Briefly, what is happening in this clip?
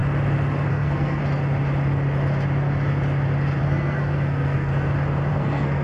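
Steady low diesel engine drone from a track renewal machine working, over a wide hissing noise.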